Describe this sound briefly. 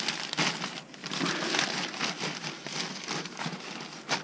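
Thin plastic bag crinkling and rustling as it is pulled off a robot vacuum cleaner.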